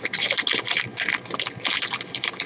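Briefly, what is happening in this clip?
Typing on a computer keyboard.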